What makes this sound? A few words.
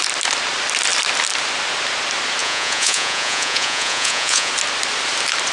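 plastic packaging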